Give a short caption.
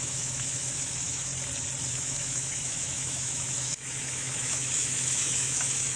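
Flour-coated beef strips deep-frying in hot oil, a steady sizzle, over a steady low hum.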